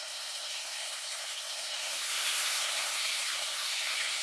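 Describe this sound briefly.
Pieces of marinated fish sizzling in hot sunflower oil in a kadhai as they are slid in one by one.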